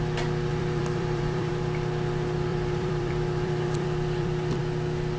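Microwave oven running: a steady electrical hum, with a few faint ticks.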